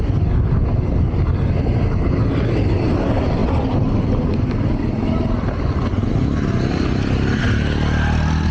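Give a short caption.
Engines running at a road construction site: excavators working and vehicles on the dirt road, under a loud, steady low rumble.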